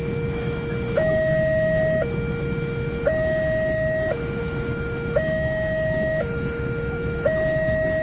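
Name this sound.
level crossing alarm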